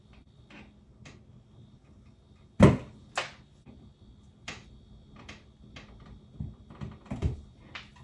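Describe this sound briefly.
Irregular clicks and knocks of hand tools and wires being worked into a 50 amp flush-mount 240 V outlet box, as the conductors are fitted to the outlet's terminals.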